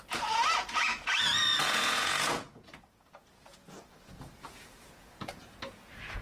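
Cordless drill driving a screw into a door frame: the motor whines up in pitch in three quick trigger pulls, the last held for over a second; the owner says the drill's brushes are worn out. After it, a few light knocks and taps.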